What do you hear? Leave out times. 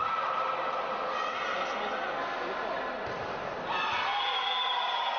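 Volleyball rally in a gymnasium: the ball being struck with sharp smacks.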